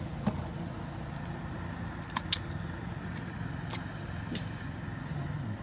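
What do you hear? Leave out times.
Steady low background rumble with a few sharp clicks or snaps.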